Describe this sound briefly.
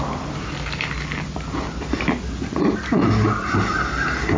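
Eating a vegan mushroom burger: chewing and mouth sounds, with scattered small clicks and crinkles as the bun and lettuce are handled.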